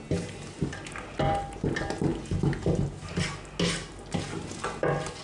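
Wooden spoon stirring thick ogbono soup in a stainless steel pot, knocking and scraping against the pot about twice a second.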